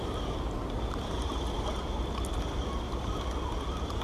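Steady wind and small waves lapping at a rocky shore, with a few faint ticks.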